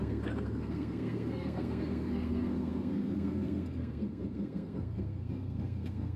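Mini jeepney's engine and road noise heard from inside its open-sided passenger cabin while driving: a steady low drone.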